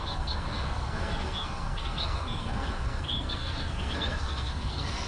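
Small birds chirping: a run of short, quick rising-and-falling notes, over a steady low rumble.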